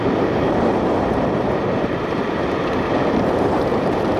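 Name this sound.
wind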